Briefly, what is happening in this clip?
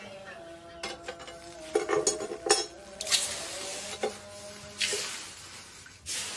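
Hot leaf-spring steel billhook blade being quenched in a trough of water to harden it, hissing and sizzling loudly in about seven bursts as it is dipped and worked in the water, with quieter sloshing and light metal clinks between them.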